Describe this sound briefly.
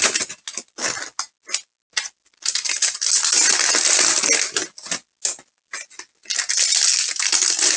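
Foil wrappers of trading-card packs being torn open and crinkled, one pack after another.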